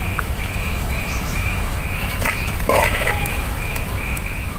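A ladle serves chicken gravy onto rice on a banana leaf, giving two short knocks about halfway through. Under it, faint high chirps repeat evenly, about three a second.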